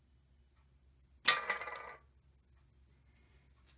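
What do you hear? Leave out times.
A shot from a popsicle-stick rubber-band catapult hits an aluminium soda can.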